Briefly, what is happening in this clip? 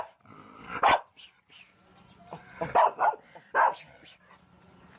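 A dog barking repeatedly: about fourteen short, sharp barks at uneven intervals, some coming in quick pairs.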